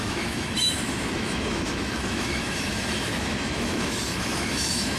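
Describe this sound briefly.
Freight cars of a Canadian National manifest train rolling past: a steady, loud rumble of steel wheels on rail. A high-pitched wheel squeal rises and fades several times.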